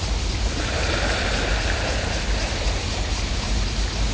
Tamsui River, Wugu Dist., New Taipei City - Tide
Tide, Cicada sounds
Zoom H4n+ Rode NT4
Bali District, New Taipei City, Taiwan